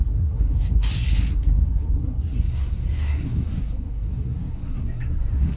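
Steady low rumble of a car's engine and road noise heard inside the cabin while driving, with a few brief swells of hiss from tyres or passing traffic.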